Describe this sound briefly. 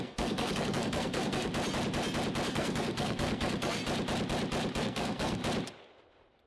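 Krebs Custom AC-15 AK-47 pistol firing on full auto.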